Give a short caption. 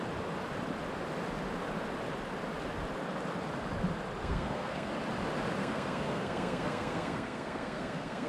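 Mountain river rushing over rocks and riffles, a steady, even rush of water, with wind buffeting the microphone now and then.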